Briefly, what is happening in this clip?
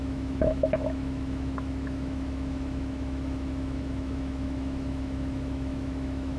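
Steady low electrical hum from a reef aquarium's running equipment.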